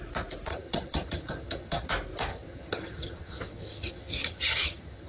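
Fingers pressing and patting the cardboard back of a foam printing block down onto paper: a quick run of light taps, about five a second, for roughly three seconds. A soft peeling rustle follows near the end as the block is lifted off the wet paint.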